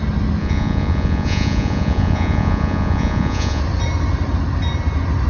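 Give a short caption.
Amtrak GE Genesis diesel locomotives hauling a passenger train past at low speed: a steady low diesel rumble.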